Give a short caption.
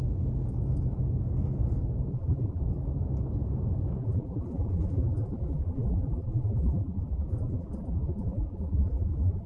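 Cabin noise of a Subaru Impreza driving on a snow-covered highway: a steady low rumble of tyres and engine, with a few faint light ticks.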